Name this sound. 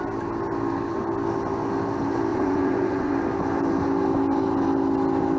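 motorboat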